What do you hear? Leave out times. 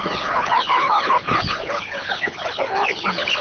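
A flock of native chickens and chicks clucking and peeping, many short overlapping calls.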